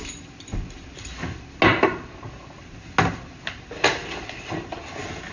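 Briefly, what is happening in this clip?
Metal measuring spoons clinking and tapping against a stainless steel mixing bowl: about six sharp clinks, irregularly spaced.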